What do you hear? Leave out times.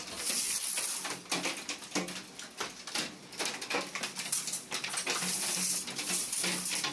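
Hailstones clattering densely and rapidly on hard surfaces.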